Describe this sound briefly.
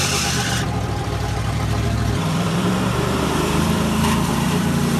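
1980 Dodge W200 Power Wagon's V8 engine running as the truck drives through mud.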